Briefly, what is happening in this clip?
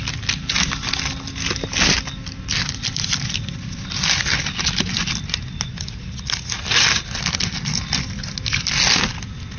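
Thin plastic grafting strip crinkling and crackling in the fingers as it is stretched and wound tightly around a mango graft union, in irregular bursts of crackles.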